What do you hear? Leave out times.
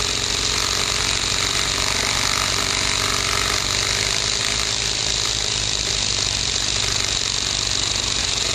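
Small two-way oscillating engine running on the combustion gas of a slow-burning black-powder fuel grain, beating rapidly and evenly over a steady hiss. It starts with a sharp onset.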